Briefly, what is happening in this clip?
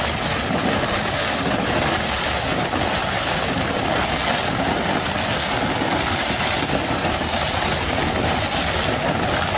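Roller ice-cream machine running with a steady mechanical noise as its large chilled steel drum turns, freezing a layer of fruit ice-cream mix spread over it with a foil pad.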